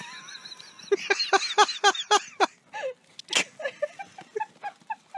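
Animal calls: a loud harsh squawk at the start, then a quick run of short, pitched calls about four a second, and a second, looser run of similar calls near the end.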